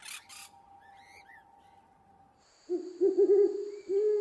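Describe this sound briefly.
A run of bird calls.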